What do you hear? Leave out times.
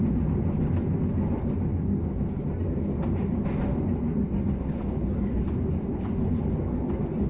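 Passenger train heard from inside the coach while running: a steady, loud low rumble of wheels on the track.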